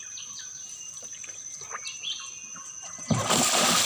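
Water splashing hard, starting suddenly about three seconds in, as a large catfish thrashes in a net at the surface. Before it, only short high chirps over a steady high whine.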